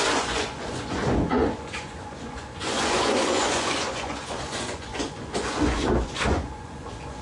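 A plastic bag of spinach rustling, then the refrigerator being opened and shut, with a few sharp knocks and clunks and another burst of rustling in between.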